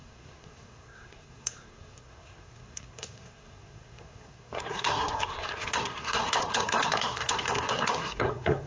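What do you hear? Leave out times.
Eggs being cracked open with knives: scattered sharp taps over a faint background.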